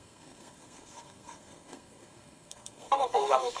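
A faint steady hiss, then about three seconds in a voice starts speaking loudly.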